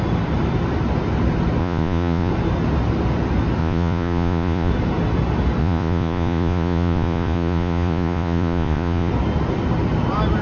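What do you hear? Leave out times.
Steady flight-deck noise of an airliner on final approach: an even rush of airflow and engine noise with a low rumble underneath, holding level throughout.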